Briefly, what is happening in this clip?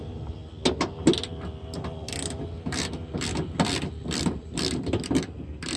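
Socket ratchet wrench clicking as it loosens a headlight mounting bolt.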